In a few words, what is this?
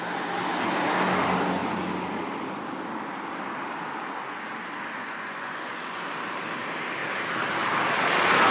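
car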